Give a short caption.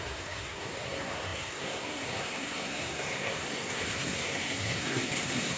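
H0-scale model freight train running past on the layout's track, a steady rolling noise of wheels on rails that grows louder as the locomotive and wagons come close.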